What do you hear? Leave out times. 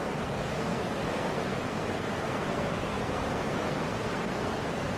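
Skradinski Buk, the largest waterfall on the Krka River: a steady, loud rush of falling water with no change in level.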